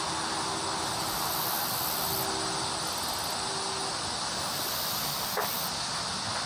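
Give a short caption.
Insects chirping steadily in grass.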